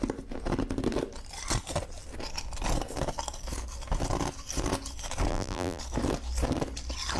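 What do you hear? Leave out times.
Thin sheets of ice being bitten and chewed: a dense, unbroken run of sharp crunches and crackles.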